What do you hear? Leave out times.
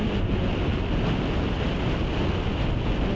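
Steady, loud wind rush over the microphone of a Bajaj Pulsar NS200 motorcycle riding at highway speed, about 80 to 95 km/h, mixed with the bike's single-cylinder engine and tyre noise.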